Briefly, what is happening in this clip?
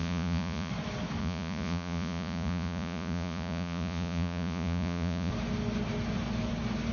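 A John Deere 7750 self-propelled forage harvester chopping maize, with a tractor-drawn silage trailer running alongside: a loud, steady heavy-engine drone with a hum that holds its pitch.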